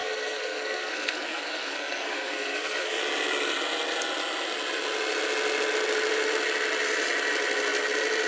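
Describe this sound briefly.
Hydraulic pump and motors of a 1:14.5 scale RC Caterpillar 345D excavator running as it digs and loads dirt.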